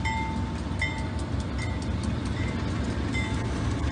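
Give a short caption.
Diesel freight locomotive's air horn sounding four blasts for a grade crossing: long, short, long, short. Under them the crossing signal bell dings steadily.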